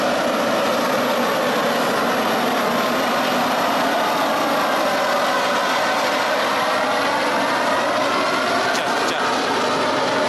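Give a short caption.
International heavy truck's diesel engine pulling a 45-tonne excavator up a steep grade under full load, with a loud, steady jet-like whine whose pitch sweeps down and back up as the truck passes close by.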